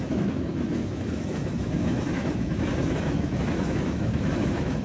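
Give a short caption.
Diesel freight locomotives approach with a steady low engine drone and sound the horn in three blasts, the last the longest. As the engines pass, the drone drops away and the freight cars roll by with a continuous clickety-clack of steel wheels on the rails.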